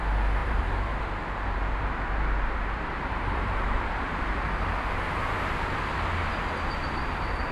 inside a traffic tunnel - the tube reflection of the passing traffic in the early afternoon
Projekt - Klangpromenade Essen - topographic field recordings and social ambiences
8 June 2011, ~22:00